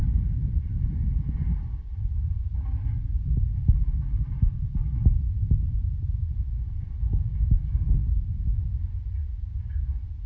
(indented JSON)
{
  "title": "metallic bridge railings, Lithuania",
  "date": "2016-08-19 12:10:00",
  "description": "metallic railings of the bridge recorded with contact microphones",
  "latitude": "55.61",
  "longitude": "25.48",
  "altitude": "87",
  "timezone": "Europe/Vilnius"
}